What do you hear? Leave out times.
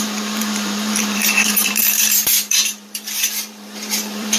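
A small motorised tool with a solid diamond bit runs steadily, grinding the glass wire channel of a crystal chandelier arm back round, with a scratchy grinding sound and scattered clicks.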